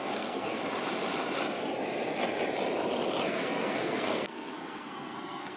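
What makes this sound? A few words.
noise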